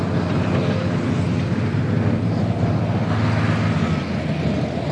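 Heavy diesel engine of an articulated off-road dump truck running steadily with a low drone and a rough rattle while it tips its load.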